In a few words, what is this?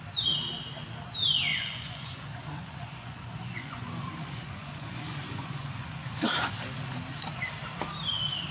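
animal call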